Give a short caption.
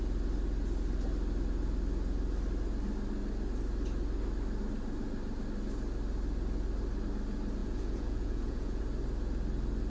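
Car engine idling steadily, a low hum heard from inside the cabin while the car stands still.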